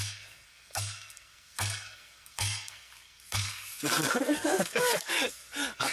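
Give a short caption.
A hammer striking the back of a hatchet driven into a log to split firewood.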